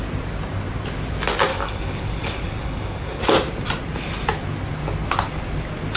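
A microphone's retail box being handled and opened by hand: scattered light clicks and taps, the sharpest about three seconds in.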